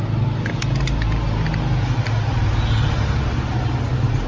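Steady low background rumble, with a few sharp small clicks about a second in as plastic LED butterfly night lights are handled.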